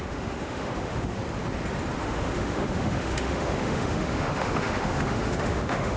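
Wind buffeting a moving camera's microphone: a steady, heavy low rumble.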